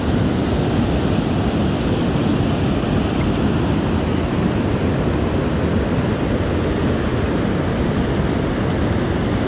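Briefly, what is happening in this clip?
Whitewater pouring over a rock ledge at a small river waterfall, heard up close: a steady, loud rush of water.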